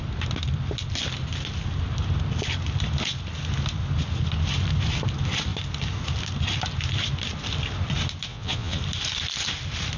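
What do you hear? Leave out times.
Irregular crackles and pops from a wood fire in a small tent wood stove, mixed with the crinkling and rustling of a pot being unwrapped from its bag and tape, over a steady low rumble of wind.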